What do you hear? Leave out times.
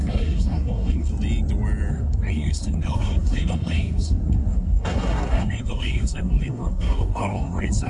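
Steady low rumble of a car's road and engine noise heard from inside the cabin while driving, under a man's talking.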